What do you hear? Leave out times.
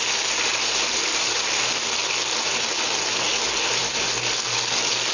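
Pork chop sizzling steadily in hot oil in a nonstick frying pan as its edge is seared, held upright with tongs.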